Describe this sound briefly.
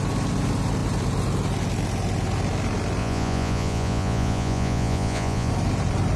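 Wood-cutting machine shredding kikar (acacia) branches: a steady engine-like drone under a continuous rushing noise, running without a break as the branches are fed in and chopped into chips that are blown out onto a heap.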